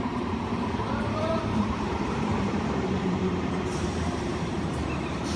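Old electric multiple unit local train running into the station: a steady rumble of wheels on rail with a motor hum. Two brief, sharper noises come near the end as the carriages pass close by.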